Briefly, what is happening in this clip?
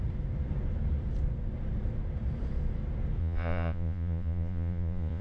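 Scania S500 truck heard from inside the cab while driving: a steady low engine and road drone with tyres on wet asphalt.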